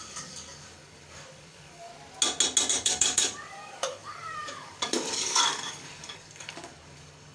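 Steel ladle stirring pieces of meat in an aluminium pressure-cooker pot, with a rapid run of metal clinks against the pot wall about a third of the way in and a longer scrape after the middle, over a low sizzle of the meat frying.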